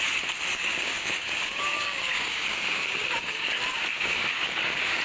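Heavy rain and hail pelting down: a dense, steady hiss thick with small clicks of hailstones striking.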